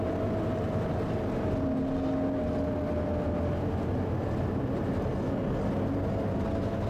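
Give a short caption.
Volvo B7TL double-decker bus's diesel engine and drivetrain heard from inside the bus, pulling steadily at road speed.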